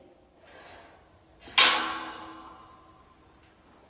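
Steel tube corral gate clanging shut against its metal post about two seconds in, one sharp clang with a metallic ring that fades over about a second and a half. A softer swishing scrape comes just before it.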